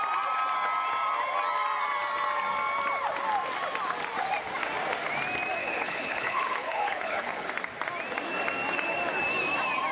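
A crowd in a gym cheering, with many high children's voices shouting and holding long whoops over scattered clapping.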